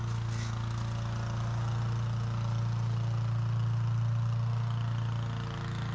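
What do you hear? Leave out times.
Honda HRC216 walk-behind mower running steadily under cutting load, its single-cylinder Honda GXV160 engine giving a constant low hum.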